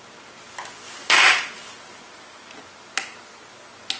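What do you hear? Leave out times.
A few sharp clicks and taps as a wooden toothpick picks and scrapes at the painted plastic model flight deck, working off paint bleed-over along the edge of the masked elevator outline.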